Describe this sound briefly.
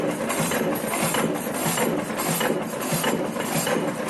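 Washing-machine damper suspension-rod making machine running.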